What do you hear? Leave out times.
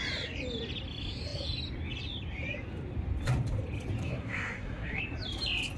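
Morning chorus of several wild birds: many short high chirps and tweets throughout.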